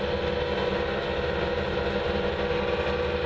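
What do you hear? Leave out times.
Bobcat 2410 loader driving along at road speed, heard from the operator's seat: its engine and drivetrain make a steady drone with a strong, even hum in it.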